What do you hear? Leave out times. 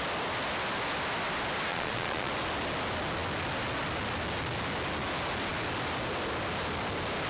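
RS-25 liquid-hydrogen/liquid-oxygen rocket engine, a former space shuttle main engine, firing on a test stand: a loud, constant rushing noise that holds the same level throughout.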